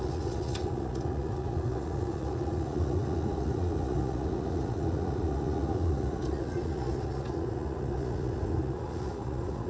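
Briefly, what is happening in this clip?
Busy commercial kitchen noise: a loud, steady mechanical roar with scattered light clicks and knocks.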